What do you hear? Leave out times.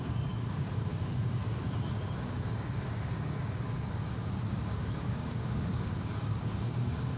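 Steady street traffic noise with a low drone of vehicle engines as motorcycles ride past.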